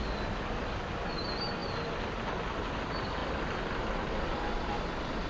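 Double-decker sleeper coach bus pulling in on a wet road: steady engine and tyre hiss.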